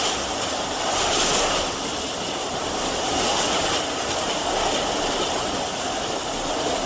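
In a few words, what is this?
steam train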